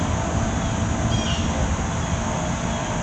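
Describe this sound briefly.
A bird calling.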